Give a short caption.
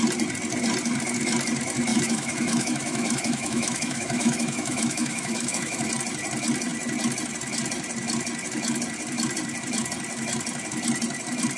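HighTex 204-102MD twin-needle heavy-duty sewing machine running steadily, sewing a decorative seam in thick thread with a fast, even stitching rhythm.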